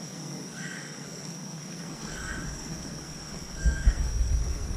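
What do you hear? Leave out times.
Insects keep up a steady high-pitched drone throughout, with faint scattered bird chirps.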